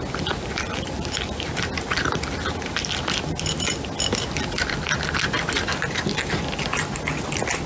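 A domestic cat crunching dry kibble, quiet, close chewing with many rapid, irregular crunches that thin out near the end.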